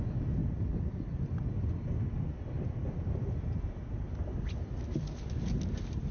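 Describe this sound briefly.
Wind rumbling on an action camera's microphone, with a few short handling knocks.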